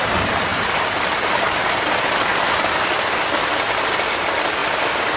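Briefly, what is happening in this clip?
Heavy rain falling steadily in a thunderstorm.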